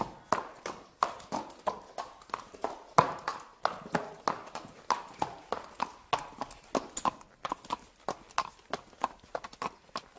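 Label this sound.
horse hooves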